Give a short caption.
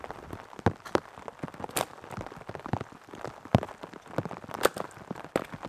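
Rain falling on a tarp shelter: a steady patter of irregular drops, with a few single drops striking louder and sharper.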